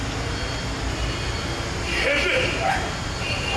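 A man's voice breaking out in one short, strained cry about one and a half seconds in, between quieter pauses.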